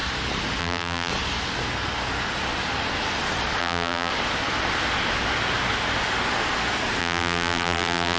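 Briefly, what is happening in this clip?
Street traffic noise: cars driving past.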